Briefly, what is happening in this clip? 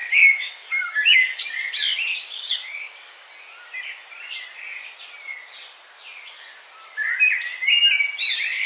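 Birds chirping and singing in several bursts of short, quick calls, over a faint steady outdoor hiss.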